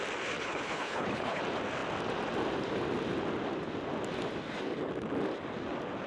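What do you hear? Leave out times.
Wind rushing over the microphone of a camera on a moving mountain bike, mixed with tyre noise on the trail and small clicks and rattles from the bike.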